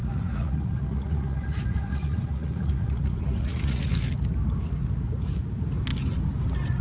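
A steady low rumble, with a brief burst of rustling handling noise about three and a half seconds in.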